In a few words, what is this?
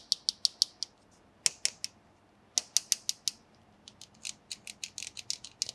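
plastic toy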